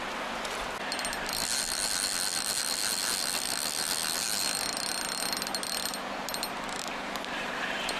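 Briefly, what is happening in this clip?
Spinning reel being cranked to retrieve line, its gears whirring in several spells.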